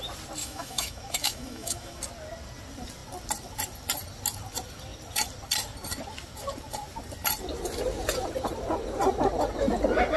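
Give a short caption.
Chickens clucking faintly.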